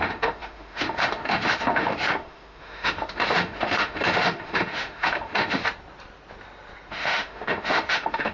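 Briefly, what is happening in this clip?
Raw potato being pushed back and forth across the blade of a plastic V-blade mandoline slicer: quick runs of scraping cutting strokes, with short pauses between runs.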